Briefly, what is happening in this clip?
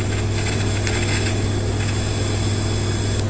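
A steady low hum with fainter higher tones above it, unchanging throughout.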